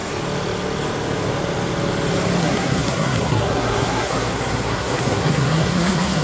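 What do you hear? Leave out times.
Motorcycle engine running while riding, getting steadily louder.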